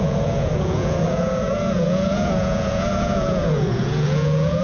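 Mini FPV quadcopter's brushless motors and propellers whining in flight on a 4S battery, the pitch wavering with the throttle and dipping sharply about four seconds in before climbing back.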